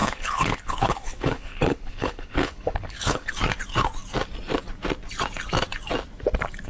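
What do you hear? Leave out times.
Hard frozen ice being bitten and chewed: a dense, continuous run of sharp crunches and cracks.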